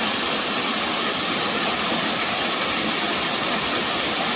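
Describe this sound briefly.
Small waterfall splashing over boulders into a pool: a steady, even rush of water.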